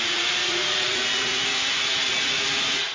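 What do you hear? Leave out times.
Turbocharged Mazda 20B three-rotor engine in a Mazda RX-8 making full-throttle pulls on a chassis dyno.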